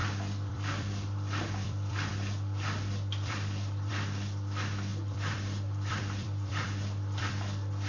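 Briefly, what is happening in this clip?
Zanussi FL 1234/A front-loading washing machine in its wash phase.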